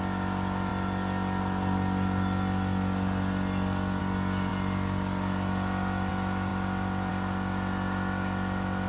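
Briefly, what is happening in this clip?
Air compressor motor running steadily while it builds up pressure in its tank.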